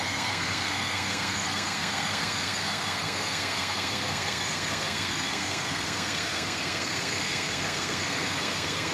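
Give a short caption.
Aircraft turbine engine running at a steady idle.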